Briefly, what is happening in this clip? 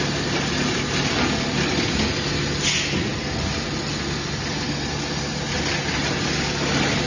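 Plastic cup thermoforming line with in-line crusher running: a steady machine hum and rumble.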